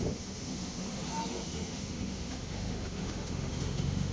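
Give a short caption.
Low engine drone of a vehicle moving through a busy street, rising and falling, with people's voices in the background.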